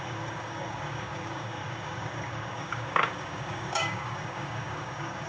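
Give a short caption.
Cookware being handled on a gas stove while oil is poured into a nonstick pan.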